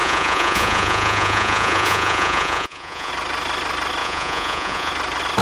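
Vehicle engine idling with a steady low hum. It cuts off abruptly about two and a half seconds in, giving way to a quieter steady engine sound. A short, loud, sharp sound comes near the end.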